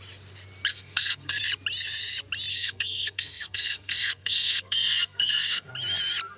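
Peregrine falcon chick calling loudly and repeatedly while being held, short high calls at about three a second, starting about half a second in.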